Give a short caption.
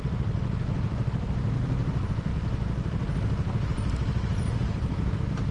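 KTM Duke 200 single-cylinder motorcycle riding along a city street, its engine running steadily under a constant low rumble of road and wind noise.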